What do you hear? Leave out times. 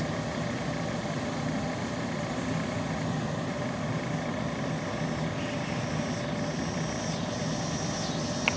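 Steady low rumble of distant road traffic.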